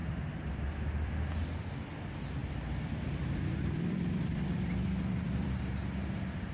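Low, steady drone of a motor vehicle's engine running at a distance, swelling to its loudest about halfway through and then easing off. A few short, high, falling chirps sound over it.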